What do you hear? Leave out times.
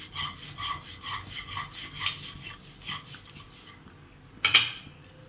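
Wooden rolling pin rolled back and forth over thin maida dough on a round rolling board.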